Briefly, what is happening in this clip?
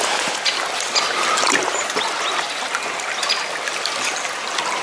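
Water of a shallow taiga stream running and trickling over its bed.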